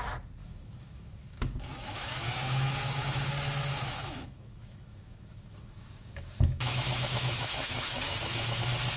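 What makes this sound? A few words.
power drill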